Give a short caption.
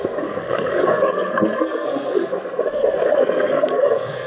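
Scuba diver breathing through a regulator underwater.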